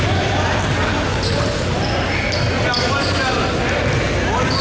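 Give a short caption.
A basketball bouncing on a hardwood gym court, with players' and onlookers' voices echoing around a large hall.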